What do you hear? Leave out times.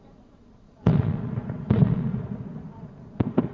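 Aerial firework shells bursting.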